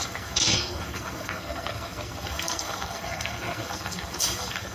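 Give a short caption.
Soup boiling in a stainless steel saucepan.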